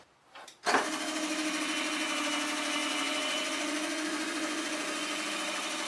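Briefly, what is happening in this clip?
A linear actuator running steadily: a motor whine with a few held tones as it pushes the pantograph's stylus arm along at an even speed.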